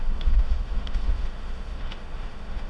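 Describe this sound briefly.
Mountain bike descending a dirt and gravel trail: tyres rolling over the rough surface, with frequent small rattles and knocks from the bike over bumps. Heavy wind buffeting on the microphone throughout.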